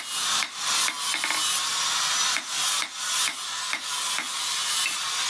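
Hand hammer striking the point of a rebar fishing spear on a small steel anvil: light, sharp blows with a short ring, roughly two a second with a pause of about a second partway through, over a steady hiss.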